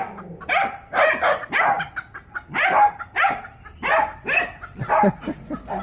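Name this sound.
dog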